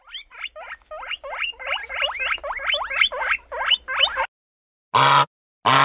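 Animal calls: a quick run of high, squeaky chirps, about three a second, for about four seconds, then two longer, lower calls about a second apart.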